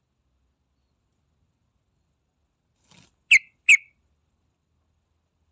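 Yellow-vented bulbul giving two short, loud call notes about a third of a second apart, a little past halfway; otherwise quiet.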